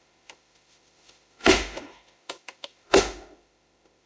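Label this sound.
sledgehammer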